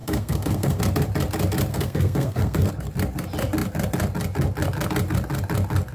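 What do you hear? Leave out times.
Wire whisk beating foamy, soapy liquid in a glass bowl, its wires rattling rapidly against the glass.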